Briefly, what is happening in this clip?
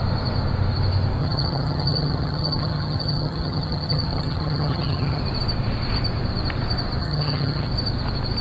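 Outdoor insect chorus at dawn: a steady, finely pulsing high trill over a steady low rumble.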